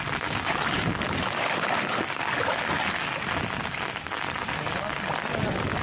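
Heavy rain falling on floodwater: a steady, dense patter of drops. The sound cuts out for an instant near the end.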